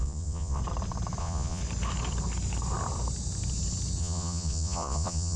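Steady high-pitched insect drone over a low rumble, with a few short rustles and clicks.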